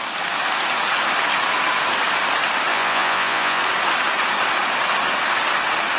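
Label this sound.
applause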